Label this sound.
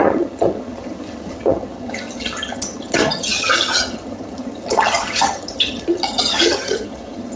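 pouring water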